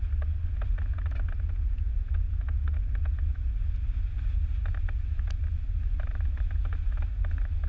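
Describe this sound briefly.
A Jeep driving slowly along a wet gravel road, heard from its hood.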